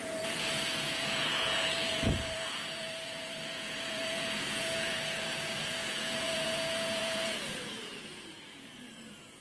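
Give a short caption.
Corded stick vacuum cleaner switched on, its motor spinning up to a steady whine over the rush of suction and running as it is pushed across the floor.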